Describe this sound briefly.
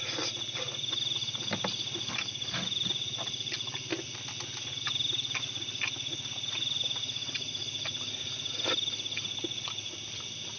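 Steady, high-pitched trilling of an insect chorus, with scattered small clicks and taps.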